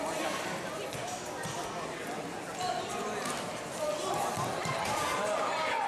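Gym ambience at a wrestling match: indistinct shouting from coaches and spectators, with a few dull thuds of wrestlers' feet and bodies on the mat.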